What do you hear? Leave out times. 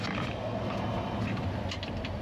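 Hammer and chisel tapping on the breakaway (snap-off) screws of a steering lock module, trying to turn them loose: runs of sharp, irregular metal taps.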